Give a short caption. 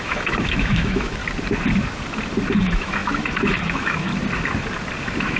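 A racing canoe being paddled at an easy pace: paddle blades pull and splash through the water and water rushes along the hull, with irregular sharp knocks and clicks.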